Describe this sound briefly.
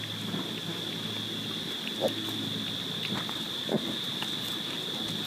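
Piglets giving a few short, quiet grunts while rooting.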